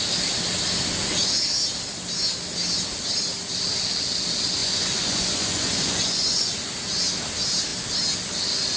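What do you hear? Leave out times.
Cicadas singing.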